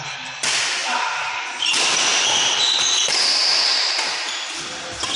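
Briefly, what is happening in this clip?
Badminton rally on an indoor court: several sharp racket strikes on the shuttlecock, with sneaker squeaks on the court floor and a brief voice, in an echoing hall.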